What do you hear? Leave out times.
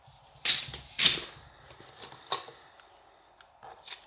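Cardstock and paper being handled at a craft table: short bursts of paper rustling and scattered sharp clicks and snaps.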